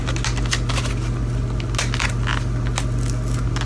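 Packaging of a set of gel pens being worked open by hand: crinkling and tearing, with a few sharp clicks and snaps. A steady low hum runs underneath.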